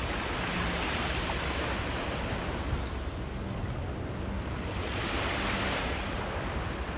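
Small waves washing onto a sandy beach, with two gentle swells of surf about one and a half seconds in and again near the end.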